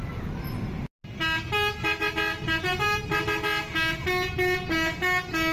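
Basuri telolet horn on a tour bus playing a quick tune. Short multi-note chords change pitch several times a second and start about a second in, over road traffic noise.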